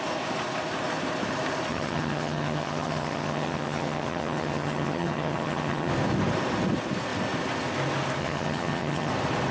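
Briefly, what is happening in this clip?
Dodge Caravan engine idling steadily.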